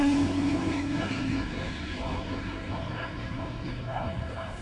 Silverstone Circuit, Towcester, UK - british motorcycle grand prix 2021 ... moto two ...
moto two free practice three ... copse corner ... dpa 4060s to Zoom H5 ...
England, United Kingdom, 28 August 2021, ~11:00